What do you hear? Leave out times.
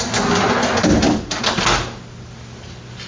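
A stacked front-loading laundry machine being unloaded: a couple of light clicks.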